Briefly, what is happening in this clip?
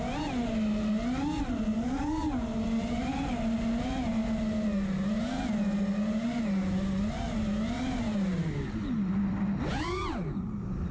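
FPV quadcopter's brushless motors (Garila 2506 2600kv) whining, the pitch swinging up and down constantly with the throttle.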